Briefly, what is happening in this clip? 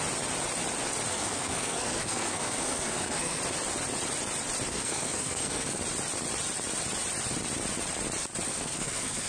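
Heavy rain falling steadily, splashing on wet ground and puddles and streaming off the roof edges.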